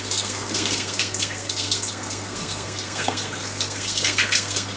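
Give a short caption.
Water running from a kitchen tap into a steel sink, with irregular small splashes, over a steady low hum.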